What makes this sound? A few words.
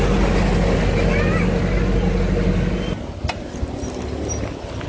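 engine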